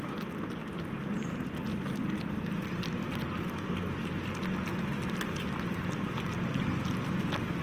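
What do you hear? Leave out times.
Puppies eating rice from a plastic plate: continuous small wet smacking and lapping clicks, over a steady low rumble in the background.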